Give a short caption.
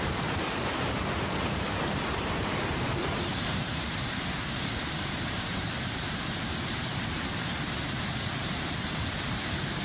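Floodwater rushing.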